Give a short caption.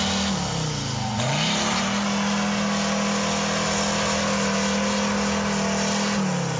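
Off-road 4x4's engine held at high revs. Its pitch drops and climbs straight back several times, over a steady rushing noise.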